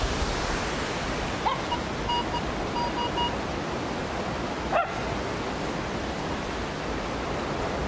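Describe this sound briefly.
Steady rushing of a waterfall.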